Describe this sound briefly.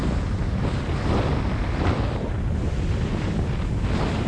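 Yamarin 63 DC motorboat running underway: wind buffets the microphone over a steady, loud rush of water and low rumble, with a few brief louder surges.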